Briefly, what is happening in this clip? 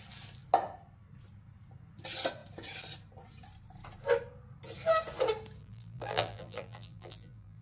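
A steel spoon clinking and scraping against a stainless-steel pan as a thick ragi flour mixture is stirred.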